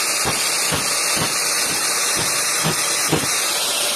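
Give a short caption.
Old tile cutting disc spinning on a power tool and grinding the teeth of a bandsaw blade.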